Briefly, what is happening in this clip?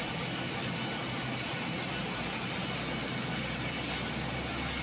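Steady low outdoor background rumble.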